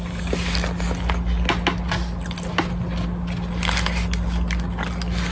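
Close-up chewing of a hamburger with the crinkle of its paper wrapper, heard as scattered small clicks and smacks. A steady low hum runs underneath.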